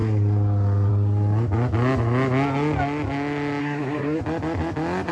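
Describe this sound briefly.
A longtail boat's Toyota 4A-GE inline-four, fitted with individual throttle bodies and a two-foot exhaust pipe. It runs at low revs.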